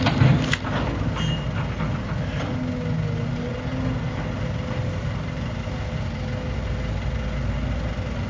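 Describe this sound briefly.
Sumitomo SH210 long-reach excavator's diesel engine running steadily under load while it loads a dump truck, with a few sharp knocks as the bucket works.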